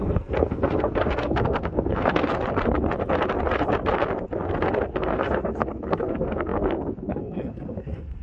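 Wind buffeting hard on the microphone of a camera held in a moving car, over the car's low road noise. The buffeting eases a little near the end.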